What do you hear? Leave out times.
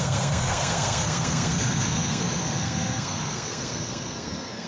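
Kawasaki T-4 jet trainers' twin turbofan engines.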